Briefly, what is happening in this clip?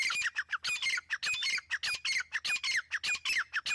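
Grey francolin (teetar) calling.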